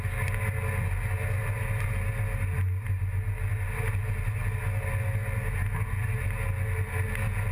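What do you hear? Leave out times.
An engine running steadily: a loud, unchanging low drone.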